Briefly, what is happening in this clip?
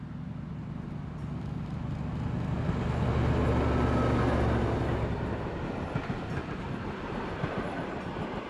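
Diesel locomotive passing with a train of passenger coaches.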